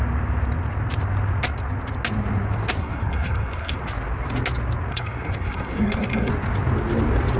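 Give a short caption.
Hand ratchet with a triple-square bit working the rocker-arm shaft bolts on a VW 1.9 PD TDI cylinder head.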